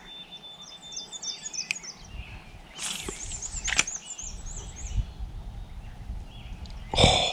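A bird singing a quick series of repeated high chirping notes over a quiet outdoor background, with a few faint clicks in between.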